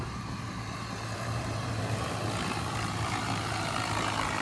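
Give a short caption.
Mahindra tractor's diesel engine working under load, pulling a loaded trolley up onto a road.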